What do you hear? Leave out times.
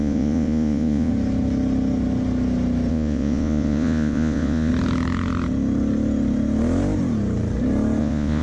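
Sport quad's engine running at a steady, moderate throttle while riding.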